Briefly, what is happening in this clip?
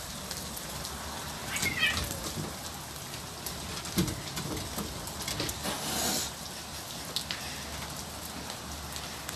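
Steady rain falling and dripping on a wooden deck, many small ticks over an even hiss.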